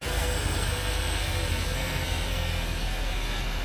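Heavy diesel truck engine pulling a loaded tank-container trailer uphill: a steady low rumble with a thin steady whine above it.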